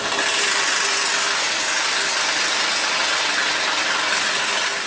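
Pneumatic impact wrench running loud and steady, backing out the bolt that holds the intercooler heat exchanger to the bumper.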